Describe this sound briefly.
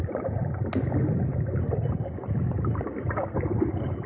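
Muffled underwater sound from a camera held below the surface.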